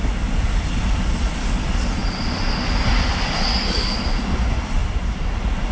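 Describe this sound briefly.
Rola rolling-motorway freight train running, heard from on board: a steady low rumble of wheels on rails.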